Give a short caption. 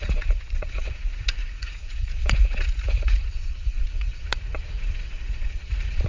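Mountain bike ridden fast down a gravel downhill trail.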